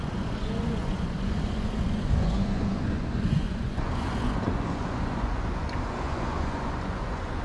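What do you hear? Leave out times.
Road traffic noise and wind rushing over a bike-mounted camera while riding on a road.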